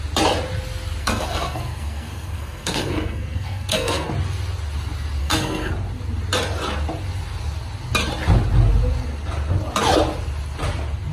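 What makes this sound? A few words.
wok stir-frying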